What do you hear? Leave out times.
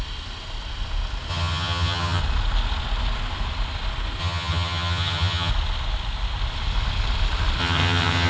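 Adventure motorcycle underway on a paved road.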